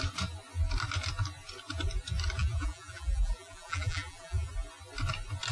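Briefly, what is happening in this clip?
Computer keyboard being typed on, keystrokes clicking in short irregular runs over a low hum.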